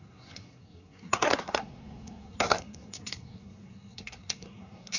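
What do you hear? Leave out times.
Socket ratchet wrench clicking in quick runs as the fuel rail bolts are worked loose, with a few louder metal knocks of tools against the engine.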